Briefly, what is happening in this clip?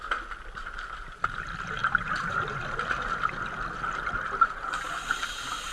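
Scuba diver breathing through a regulator underwater.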